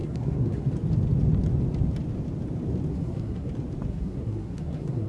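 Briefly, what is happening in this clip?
Steady rain with many small drop ticks, and the rolling rumble of thunder from a lightning stroke about 5 km away.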